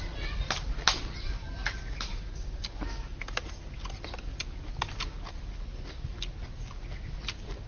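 Eating sounds: scattered, irregular clicks of a metal spoon against a plate, with mouth noises of chewing, over a low steady rumble.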